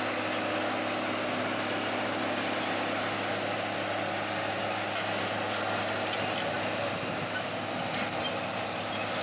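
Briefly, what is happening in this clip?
Diesel engine of a large John Deere row-crop tractor pulling a corn planter, a steady engine drone that grows louder as the tractor comes close.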